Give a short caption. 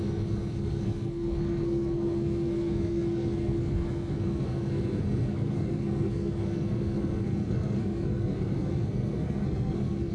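Boeing 777-300ER's GE90-115B turbofan, heard from inside the cabin, spooling up to takeoff thrust.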